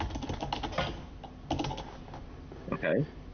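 Computer keyboard typing: quick runs of keystrokes that stop a little after half a second in, with a few more keystrokes about halfway through.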